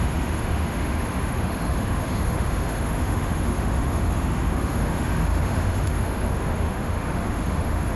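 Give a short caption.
Steady road traffic noise from the street below, cars passing in a continuous rush.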